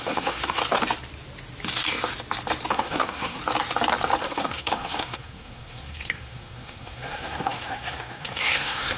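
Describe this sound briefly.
A silicone spatula stirring and scraping around a plastic cup as glue and white powder are mixed into slime, with irregular scrapes and clicks.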